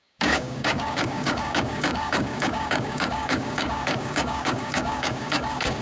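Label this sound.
machine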